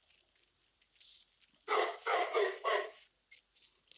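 Small white dog barking four times in quick succession, about two seconds in.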